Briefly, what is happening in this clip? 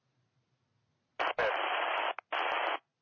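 Police scanner radio hissing in short bursts of static.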